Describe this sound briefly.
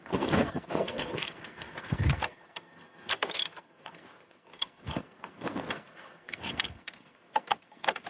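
Socket ratchet wrench clicking as a bolt on the scooter's rear wheel assembly is turned.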